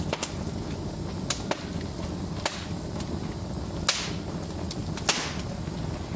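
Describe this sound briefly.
Wood fire in a fireplace crackling and popping: irregular sharp snaps, a few louder than the rest, over a low steady rumble of the burning logs.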